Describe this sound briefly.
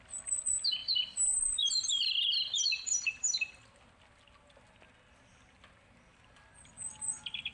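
Birdsong.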